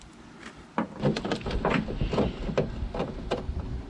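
Clunks and clatter of metal car parts being handled: a quick, uneven run of about ten knocks starting about a second in.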